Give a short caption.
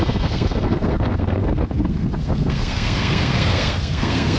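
Wind rushing over an action camera's microphone while riding a snowboard fast downhill, mixed with the hiss and scrape of the board on groomed snow.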